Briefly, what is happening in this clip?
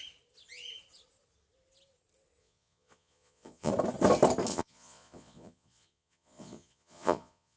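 Small birds chirping, a run of short chirps that drop in pitch.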